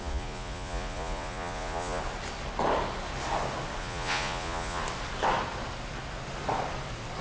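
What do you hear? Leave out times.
Metal sockets and tools clinking and knocking as a hand sorts through a socket set on a workbench to pick out a 12 mm socket.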